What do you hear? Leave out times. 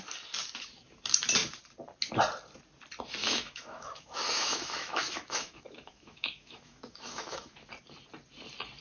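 Close-miked wet chewing and biting of duck curry and rice eaten by hand.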